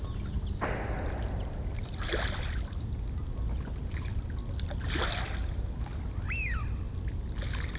Soundscapes > Nature
Another recording from one of my favourite places; down by the shore next to Southampton water, alongside the nature reserve. This time on a foggy morning. You can hear the waves, birds on the water, distant foghorns and occasional banging and crashing from the docks. There is also a mixed set of dock related background sounds, rumbling, humming, etc. A car drove past in the middle of the recording, so I edited it out. I think it still works as a record of what I heard. Recorded on a Zoom F3 with clippy mics.